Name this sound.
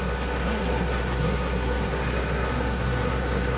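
generator engine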